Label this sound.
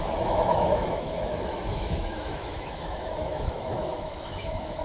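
freight train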